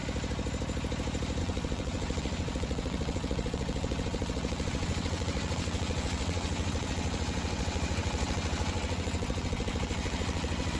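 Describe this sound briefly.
Homemade table circular saw ripping a teak beam lengthwise, its blade cutting through the wood over the steady drone of the drive engine.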